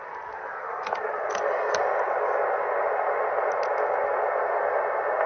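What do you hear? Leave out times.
Bitx40 40-metre SSB transceiver in receive on an empty frequency, playing a steady, narrow hiss of band noise through its speaker while no station answers the CQ call.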